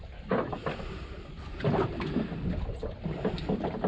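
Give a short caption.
Small fishing boat at sea: a steady low rumble of water and wind against the hull, with a few short knocks of handling on deck.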